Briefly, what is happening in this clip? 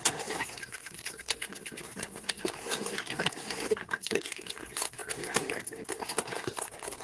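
Close-miked chewing: a person eating with the mouth full, a steady run of wet mouth clicks and smacks.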